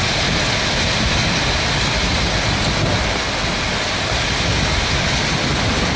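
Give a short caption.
Steady rain hissing during a thunderstorm, with low rolls of thunder rumbling and fading underneath.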